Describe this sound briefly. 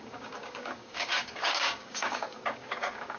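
Metal F-style bar clamps clattering and clicking as they are set onto a glued-up board stack and tightened, in scattered clusters of sharp metallic clinks.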